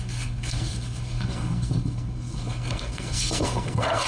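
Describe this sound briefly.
Black cardstock being folded along scored lines and creased flat with a bone folder: several short scrapes and sharp snaps of the card.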